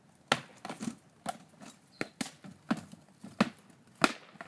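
Rattan swords in SCA heavy combat striking shields and armour in a rapid exchange. About a dozen sharp knocks come in under five seconds, the loudest about half a second in and about four seconds in.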